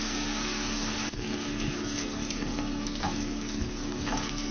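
Deboned chicken thigh pieces sizzling in a hot frying pan, an even hiss with a few faint pops.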